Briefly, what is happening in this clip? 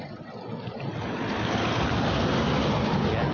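Wind rushing over the microphone while riding a bicycle on the road, with tyre and traffic noise.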